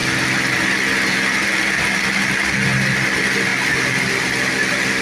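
A steady low mechanical hum of a running motor, with a faint steady hiss above it.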